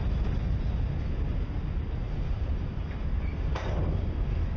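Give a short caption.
Norfolk Southern freight train's cars rolling past close by: a steady rumble of wheels on rail with occasional clacks.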